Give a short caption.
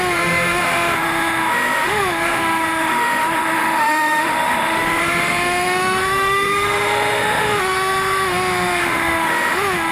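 Sport motorcycle engine running at high revs at speed, with rushing wind noise; the engine pitch rises and falls slowly and dips sharply a few times.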